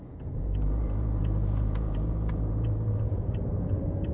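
Car engine and road noise heard from inside the cabin while driving: a steady low drone, with the engine note rising slightly near the end as the car speeds up.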